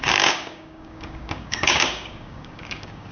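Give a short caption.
Cordless power drill with a 10 mm socket driving bolts back into the carburetor mounting of a lawn tractor engine.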